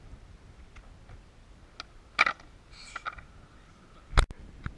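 Skateboard knocks and clacks on a concrete bowl as a skater bails: a sharp clack about two and a half seconds in, a few smaller knocks, then the loudest bang about four seconds in as the board and the falling skater hit the concrete.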